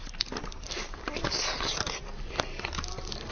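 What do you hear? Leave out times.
Close-miked eating of roast chicken legs: biting and chewing, with the meat being torn apart by hand and many small sharp crunches and crackles from the skin.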